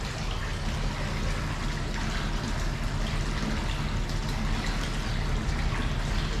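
Water running steadily into a bath, with a steady low hum underneath.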